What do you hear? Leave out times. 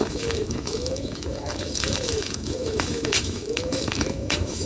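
A dove cooing over and over in a low, rising-and-falling call, with scattered sharp crackles and pops from a fire of burning shoes.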